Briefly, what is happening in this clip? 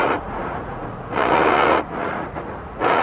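A person breathing close to the microphone.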